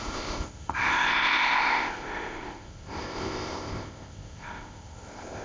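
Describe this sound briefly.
A woman breathing slowly and audibly while holding a yoga twist, with about four long breaths separated by short pauses.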